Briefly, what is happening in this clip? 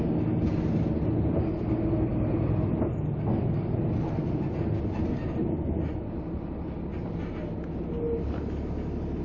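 Steady vehicle engine drone with an even, rapid pulsing hum.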